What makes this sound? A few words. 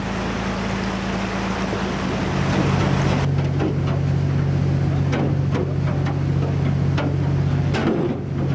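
boat in ice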